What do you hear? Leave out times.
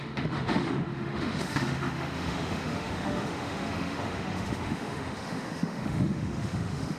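Heavy wheel loader's diesel engine running steadily.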